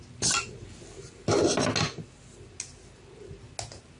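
A lipstick being handled and slid out of its paper box: a short rustle, then a longer scraping slide around one and a half seconds in, followed by three light clicks of the plastic lipstick tube.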